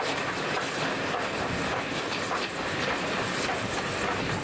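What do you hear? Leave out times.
Steam-hauled train running, heard from an open carriage window: a quick, steady rhythmic beat from the locomotive and the wheels on the track, over a rushing hiss.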